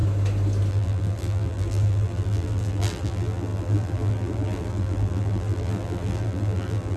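A steady low electrical hum with a fainter fan-like rush, unchanging throughout. There is a faint click about three seconds in.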